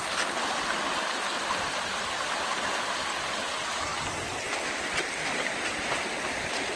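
Shallow creek running over rocks: a steady trickling rush, with a few faint clicks.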